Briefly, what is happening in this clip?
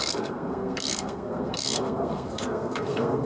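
Socket ratchet wrench clicking in short runs of strokes as it turns a bolt on a truck's rear differential cover.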